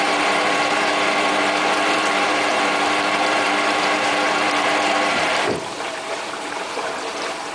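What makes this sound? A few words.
washing machine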